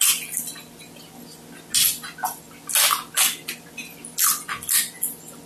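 Close-up wet mouth sounds of chewing food: about half a dozen short smacks and clicks, spaced irregularly.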